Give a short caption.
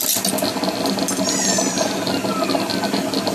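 Steady mechanical hum of a small motor.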